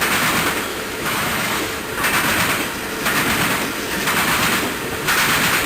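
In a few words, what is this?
freight train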